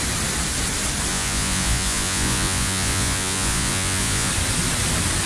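Palovit waterfall's falling water rushing steadily, heard close up in its spray.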